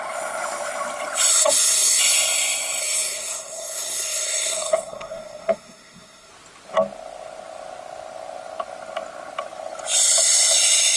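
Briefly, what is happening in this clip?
Scuba diver's breathing through a regulator, picked up underwater.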